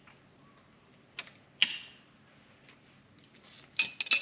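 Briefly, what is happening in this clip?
Small metal brake hardware clinking and rattling as it is picked up and handled: a series of separate clicks and jingles.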